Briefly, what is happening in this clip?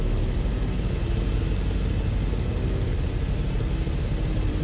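Side-by-side UTV engine revving up and down as it drives over sand dunes, the pitch rising and falling with the throttle.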